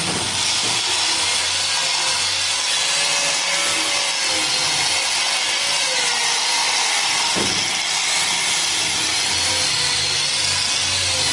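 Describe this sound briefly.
Handheld angle grinder with a sanding disc sanding wooden boards: a steady, rough grinding noise of the spinning disc on the wood.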